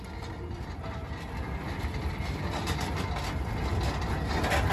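Manual pallet jack loaded with a vending machine rolling over asphalt, its wheels rumbling and rattling, getting louder toward the end.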